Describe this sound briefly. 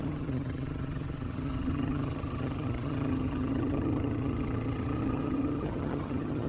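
A road vehicle's engine running steadily while driving, its pitch shifting slightly with speed, over a continuous low rumble of road and wind noise.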